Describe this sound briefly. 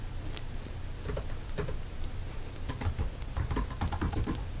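Typing on a computer keyboard: scattered keystrokes in short clusters with pauses between them.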